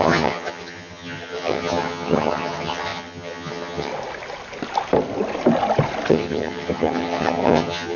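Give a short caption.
Canoe paddles dipping and pulling through still water, with irregular knocks and splashes as the strokes go on.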